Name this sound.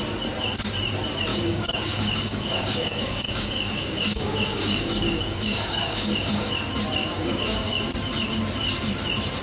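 insect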